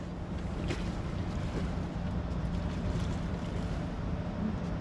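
Wind buffeting the microphone over a steady low machine hum.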